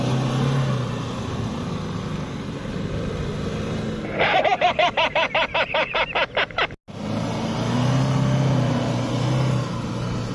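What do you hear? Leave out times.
Toyota Fortuner SUV's engine working under load as it ploughs through soft sand, its note rising and easing.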